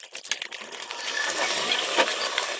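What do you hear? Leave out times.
Fingers squishing and mixing cooked rice with curry on a metal plate.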